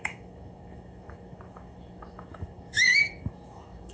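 Cockatiel giving one short, wavering, whistled call about three seconds in. A few faint clicks come before it.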